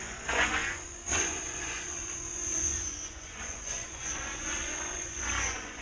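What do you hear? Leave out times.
Radio-controlled helicopter flying at a distance. Its rotor and motor sound swells and fades in sweeping whooshes several times as it manoeuvres.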